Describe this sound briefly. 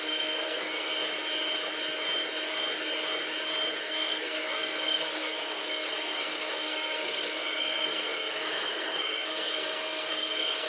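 Electric hand mixer with a whisk attachment running at a steady speed with an even motor whine, whipping egg whites in a stainless steel bowl almost to soft peaks.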